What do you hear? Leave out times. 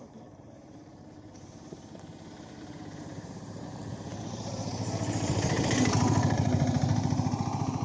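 A motor vehicle passes along the road.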